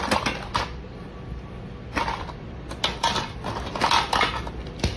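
Toy kitchen pieces being handled: irregular light clicks and short clatters, a few at a time.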